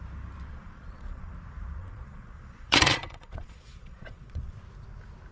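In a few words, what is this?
spoon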